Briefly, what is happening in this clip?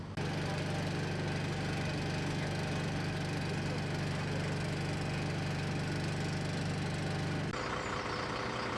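Engines idling, in three spliced stretches: a steady low hum.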